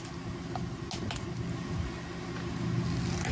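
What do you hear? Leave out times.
Mallet striking a hollow drive punch through belt leather to make the buckle holes: sharp strikes, often two or three in quick succession, with pauses between holes. A steady low hum runs underneath.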